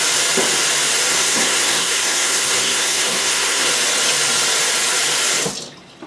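Kitchen tap running in a steady rush while hands are washed under it; the water is shut off suddenly about five and a half seconds in. A few knocks and clatters follow as a plastic dish pan is lifted out of the sink.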